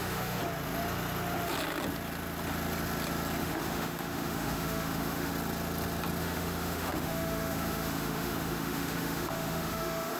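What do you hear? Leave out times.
A 20 hp Honda V-twin engine runs steadily, driving the hydraulic pump of a homemade 24-ton box-wedge log splitter. Its tone wavers and dips as the ram pushes logs through the wedge. A few sharp knocks and cracks of wood being split or dropped stand out.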